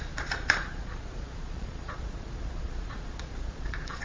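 A deck of tarot cards being shuffled by hand: a quick run of card clicks in the first second, then a few fainter clicks, over a steady low hum.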